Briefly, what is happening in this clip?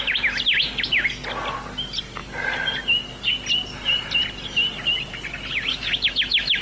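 Birds calling: a fast trill repeated on one high note, with bursts of quick chirps.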